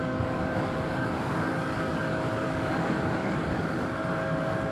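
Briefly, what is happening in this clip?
Triumph Daytona 675's three-cylinder engine, fitted with an Arrow exhaust, running at a steady cruise over a rush of wind noise.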